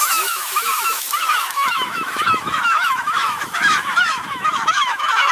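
A nesting colony of Caspian terns and gulls calling at once: a loud, unbroken chorus of many short, harsh, overlapping calls, typical of colony birds alarmed by people walking among their nests. A low rumble runs underneath from about one and a half seconds in.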